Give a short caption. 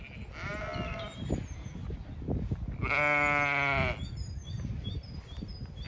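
Zwartbles ewes and lambs bleating again and again, several calls loud and close, with small bird chirps of the dawn chorus behind.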